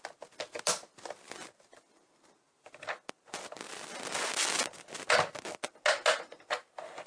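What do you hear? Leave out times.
Plastic clicks and knocks from the ladder and figure of a Fisher-Price toy fire engine being handled.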